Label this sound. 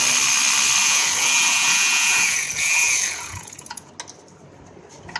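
power tool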